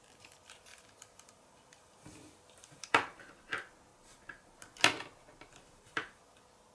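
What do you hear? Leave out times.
Plastic K'nex rods and connectors clicking and clacking as a hand-built K'nex scissors linkage is worked open and closed: scattered light ticks.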